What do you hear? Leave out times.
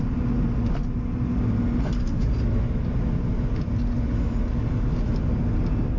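Bobcat E42 mini excavator's diesel engine and hydraulics running steadily, heard loud from inside the cab, with a constant low hum and occasional faint clicks.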